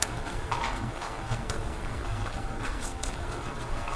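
Pen writing on paper: short, faint, irregular scratches of the pen strokes over a low steady hum.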